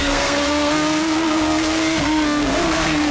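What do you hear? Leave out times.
Open-cockpit sports-prototype race car's engine heard from on board under hard acceleration. Its pitch climbs and drops sharply over and over as it changes gear and slows for bends, with quick up-and-down rev blips on the downshifts, over a steady rush of wind. Very loud throughout.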